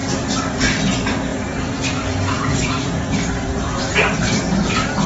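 Café dining-room background: scattered light clinks of dishes and utensils over a steady low hiss like running water, with faint distant voices.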